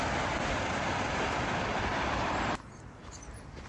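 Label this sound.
ocean surf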